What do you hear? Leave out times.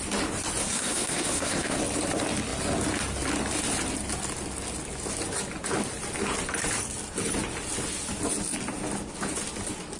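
A square Rappi delivery backpack's nylon shell and foil-lined insulated lining rustling and crinkling as it is handled and unfolded, with irregular sharp clicks and taps throughout.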